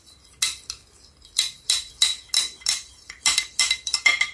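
Metal spoon stirring an oily mixture in a small ceramic bowl, clinking against the sides about three times a second with a short ringing tone; the clinks stop near the end.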